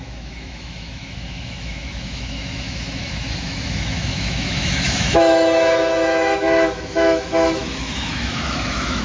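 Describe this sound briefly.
Approaching CSX freight train's diesel locomotive sounding its air horn.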